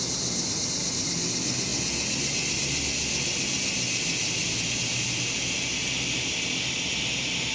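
Steady, high-pitched chorus of insects at dusk, typical of cicadas, running without a break; a lower layer of the buzz swells in about halfway through.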